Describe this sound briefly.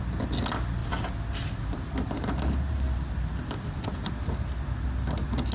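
Scattered light clicks and clinks of small metal hardware (a bolt, pins and nylock nuts) and a plastic cam cleat being handled and fitted together by hand, over a faint steady low hum.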